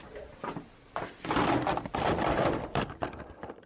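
Metal drawer of a red tool-chest-style cabinet being tried out, knocking and rattling for a second or so, then two sharp clicks near the end.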